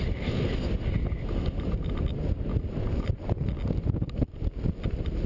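Strong gusty wind buffeting a GoPro camera's microphone: a loud, rough low rumble that swells and drops with the gusts, dipping briefly twice near the end.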